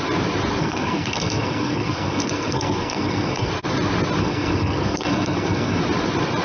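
Scattered light clicks and taps of a screwdriver against the aluminium LED board and the plastic bulb housing as the board's screw is driven home, with a sharp double click about four and a half seconds in. A steady faint hiss lies underneath.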